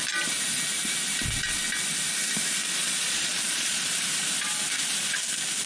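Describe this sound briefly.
Beef rib meat sizzling as it grills, a steady frying hiss with scattered pops and crackles of fat.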